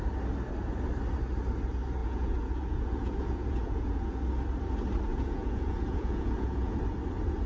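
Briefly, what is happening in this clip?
Driving noise heard from inside a vehicle on a highway.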